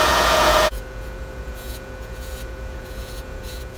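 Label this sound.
power supply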